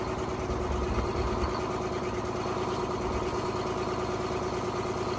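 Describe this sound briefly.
Detroit Diesel two-stroke diesel engine idling steadily, running after its stuck injectors and fuel rack were freed.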